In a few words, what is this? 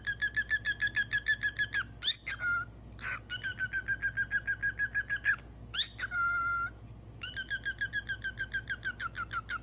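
cockatiel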